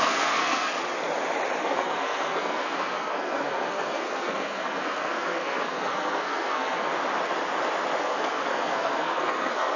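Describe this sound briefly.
Mountain stream rushing and splashing over rocks.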